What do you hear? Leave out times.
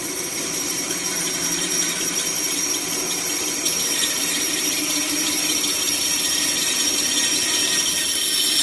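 Wood-cutting bandsaw with a wood-cutting blade sawing through a soft aluminium plate.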